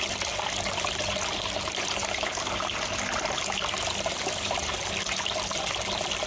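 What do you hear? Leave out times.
Water from a garden pond's water feature pouring and trickling into a fish pond: a steady splashing made up of many small splashes.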